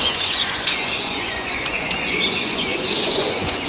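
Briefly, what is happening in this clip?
Many small birds chirping and twittering continuously.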